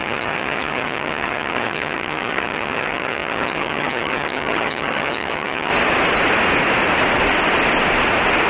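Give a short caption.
Steady, even outdoor forest ambience hiss.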